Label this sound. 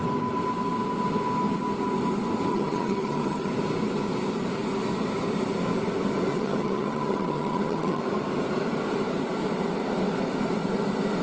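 electric train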